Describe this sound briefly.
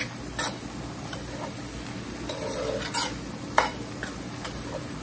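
Metal spoon stirring and scraping through onions, olives and liquid in a cast-iron skillet, with irregular clinks of the spoon against the pan.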